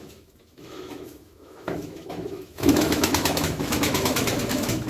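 Pigeons cooing softly in a loft; about three seconds in, a Turkish tumbler pigeon takes off and its wings set up a loud, rapid run of claps and flapping, like a machine gun.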